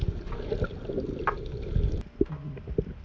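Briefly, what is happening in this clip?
Water sloshing and gurgling around the microphone, with scattered clicks and knocks.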